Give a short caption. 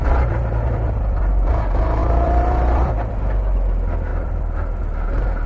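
Rental go-kart engine heard onboard, its pitch rising on the straights and falling off into the tight corners, over and over.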